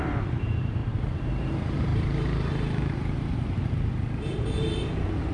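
Motorbike engine running steadily under way, with a continuous rumble of wind and road noise. A brief high-pitched sound cuts through about four and a half seconds in.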